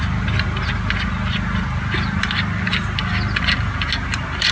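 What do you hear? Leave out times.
Takedown recurve bow's limb bolt being unscrewed by hand, with small scattered ticks.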